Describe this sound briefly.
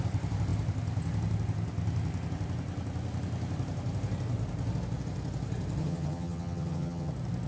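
Large motorcycle engine running at low speed close by, a steady deep rumble.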